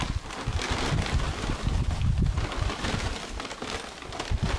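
Loose material poured from a bag into a large pot, a dense rattling patter like rain, with low thumps underneath.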